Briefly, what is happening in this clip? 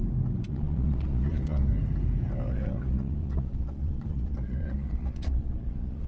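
Road noise inside a moving car's cabin: a steady low rumble of engine and tyres, with scattered clicks and rattles.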